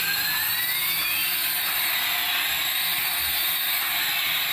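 Small toy helicopter's electric rotor motors whining with a steady high hiss. In the first second and a half two whining tones glide toward each other, one rising and one falling, as the motor speeds change.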